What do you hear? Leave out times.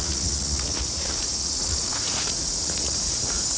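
A steady, high-pitched chorus of cicadas buzzing without a break.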